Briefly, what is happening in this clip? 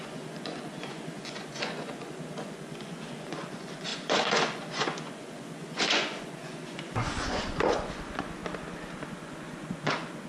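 Hard plastic windshield and body panels of a snowmobile being handled and worked loose: scattered clicks and knocks.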